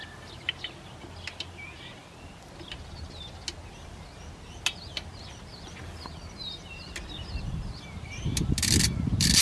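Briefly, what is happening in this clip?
Hand ratchet clicking in quick runs as bolts are turned down, most likely the water pump bolts on a Chrysler 3.5L V6, with low thuds from the wrench being handled in between.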